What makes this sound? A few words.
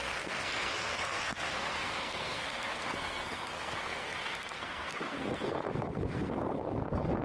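wind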